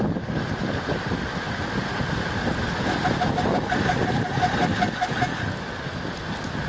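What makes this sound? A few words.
bicycle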